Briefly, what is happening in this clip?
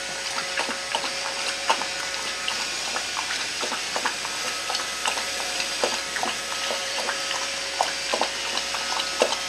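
Kitten crunching dry cat kibble: many small, sharp, irregular crunches and clicks over a steady background hiss.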